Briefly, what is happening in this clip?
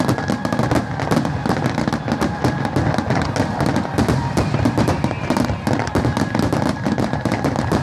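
Aerial fireworks barrage: many shells bursting in rapid succession, with crackling between the bangs.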